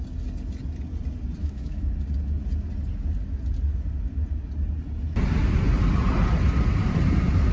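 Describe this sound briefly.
Road noise inside a moving car.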